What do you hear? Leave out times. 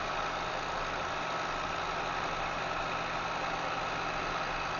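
Kearney & Trecker milling machine running steadily, its carbide face mill turning and the table feeding the cast iron square casting under the cutter, with a constant hiss over a steady machine hum.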